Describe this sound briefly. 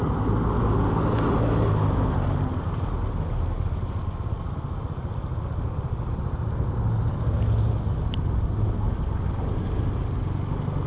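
Motorcycle engine running steadily while riding on wet pavement, with tyre and road noise.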